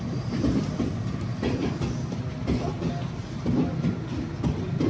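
A motor-driven band saw blade machine running with a steady hum while the steel blade strip travels through its rollers, with a knock or clack about once a second.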